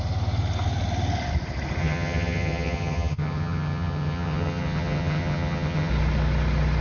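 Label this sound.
vehicle engine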